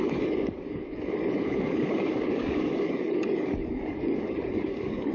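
Whitewater rapid rushing loudly around a kayak as it runs the rapid, with a few light knocks.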